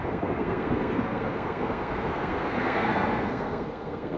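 Loud, steady rushing and rumbling of passenger trains running, heard from the open door of one while another passes close by on the adjacent track, with wind buffeting the microphone. The noise swells about three seconds in, then eases.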